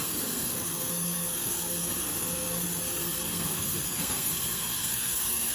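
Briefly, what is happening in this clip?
Oxy-fuel gas cutting torch on a CNC cutting machine hissing steadily as it cuts through steel plate.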